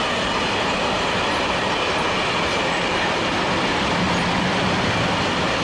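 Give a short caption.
A freight train of boxcars passing at speed.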